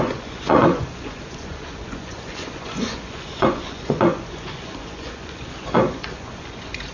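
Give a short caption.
Eating by hand: a string of short clinks, scrapes and mouth sounds as rice is gathered from a ceramic plate with the fingers and eaten.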